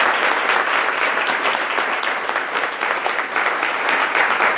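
An audience applauding, a dense patter of many hands clapping that eases off slightly over the seconds.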